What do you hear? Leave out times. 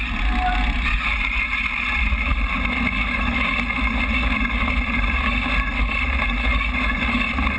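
A motor vehicle engine running steadily while being ridden over rough ground, with wind buffeting the microphone.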